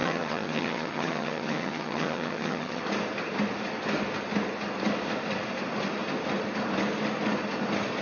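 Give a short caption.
ANYmal quadruped robot trotting: its feet tap the platform in a steady rhythm over the hum of its joint motors.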